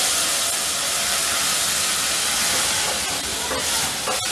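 Tomato pulp and water poured into hot oil tempering in a steel pot, sizzling with a steady hiss that slowly dies down as the liquid goes in, with a couple of faint ticks near the end.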